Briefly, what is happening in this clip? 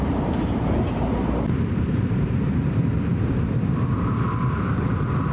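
Steady low rumble of a Shinkansen train in motion, heard from inside the carriage.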